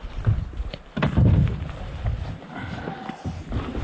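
Footsteps on grass and knocks from handling gear close to the microphone, with one heavier thud about one and a half seconds in.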